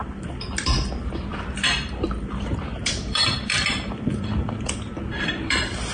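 Metal fork clinking and scraping on a ceramic dinner plate during a meal: several short, light clinks spread out, with a dull thump about a second in.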